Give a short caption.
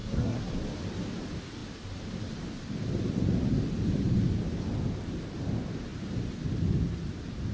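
Thunderstorm: thunder rumbling again and again over steady rain.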